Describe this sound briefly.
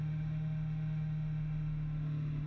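Inline-four sport motorcycle engine running at speed through a series of curves, its note rising and falling with the throttle.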